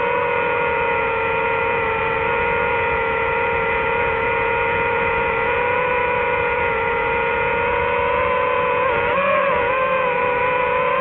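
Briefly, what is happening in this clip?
DJI FPV quadcopter's motors and propellers whining in flight, a steady high-pitched hum.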